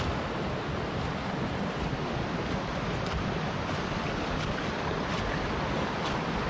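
Footsteps on a leaf-littered, rocky forest trail, a light sharp step roughly every second, over a steady rushing noise.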